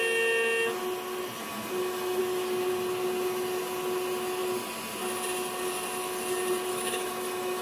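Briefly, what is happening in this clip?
Mini four-axis CNC router's 800 W spindle milling an aluminium cylinder held in the rotary-axis chuck: a steady whine with several pitches at once.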